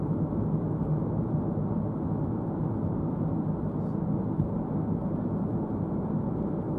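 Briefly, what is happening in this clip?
Steady road and engine noise inside a car cabin at motorway speed, an even rumble with tyre hiss.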